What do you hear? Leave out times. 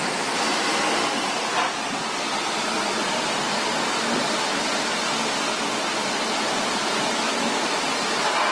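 Pressure-washer spray from a handheld wand blasting water into the fins of an air-conditioning condenser coil, a steady hissing rush.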